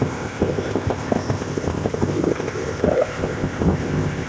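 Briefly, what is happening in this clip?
Wind buffeting the microphone over the rush of breaking surf, a loud, unsteady noise.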